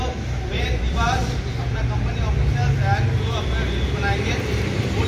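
Motorcycle engines idling, a steady low rumble, under people's voices talking.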